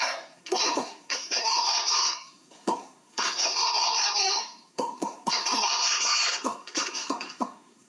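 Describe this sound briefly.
A baby laughing hard in a string of quick, bubbling bouts of belly laughter, with short breaks between them.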